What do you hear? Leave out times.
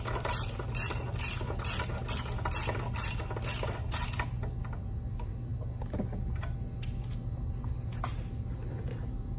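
Socket ratchet wrench clicking as it tightens a valve cap on an air compressor pump head.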